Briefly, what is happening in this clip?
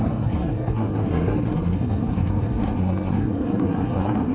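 Open-wheel modified race car's engine, very loud, as the car laps an oval alone.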